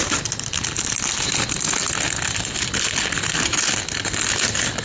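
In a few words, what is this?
plastic bag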